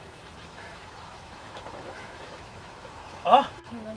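Steady rush of a small stream running beneath a granite boulder. About three and a half seconds in, one short, loud vocal shout rising in pitch, the climber's effort cry on the opening move.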